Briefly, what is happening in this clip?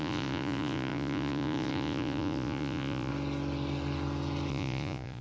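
Pickup truck engine held at high, steady revs during a burnout, with tyres spinning.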